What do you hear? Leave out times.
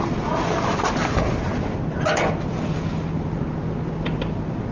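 A door being opened.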